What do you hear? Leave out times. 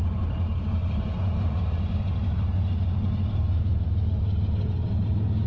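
Union Pacific coal train's GE ES44AC diesel locomotives running alongside, a steady low drone heard from a car pacing the train.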